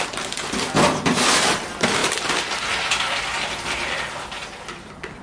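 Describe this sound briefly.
Wooden spatula scraping and knocking against a plastic food container and a nonstick wok as stir-fried octopus is scraped into the pan, with many sharp clicks and clinks.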